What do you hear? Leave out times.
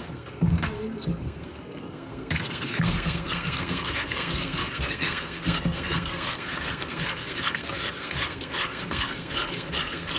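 A spatula stirring and scraping round a steel wok of simmering vegetable Manchurian gravy in quick, regular strokes.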